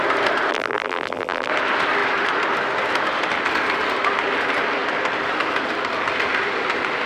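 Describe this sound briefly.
O gauge model auto rack freight cars rolling past on three-rail track: a steady rolling rumble of metal wheels on the rails, with scattered faint clicks.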